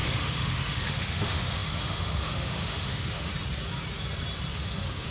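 Steady low rumble of outdoor background noise, with two short, high-pitched bird chirps, each dipping and rising in pitch, about two and a half seconds apart.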